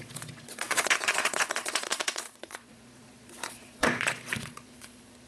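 Hollow plastic surprise eggs handled on a tabletop: a dense run of rapid plastic clicks and clatter for about a second and a half, then about three and a half seconds in one sharp crack as an egg is snapped open, followed by a short rattle.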